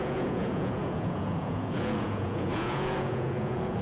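Titan monster truck's engine revving, its pitch rising and falling several times as the truck jumps.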